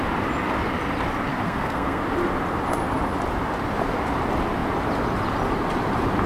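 Steady outdoor city street ambience: an even wash of background noise with no single sound standing out.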